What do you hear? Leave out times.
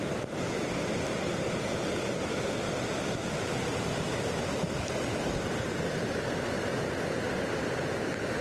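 Barron Falls in full flood: a loud, steady rush of floodwater pouring and crashing over rock.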